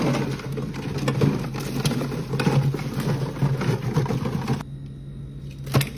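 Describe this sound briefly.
Hundreds of small ball-shaped soft candies, each sealed in a clear plastic wrapper, poured out of a plastic bag onto a fridge shelf. They make a dense crackling clatter of plastic on plastic in about five long bouts with short pauses between.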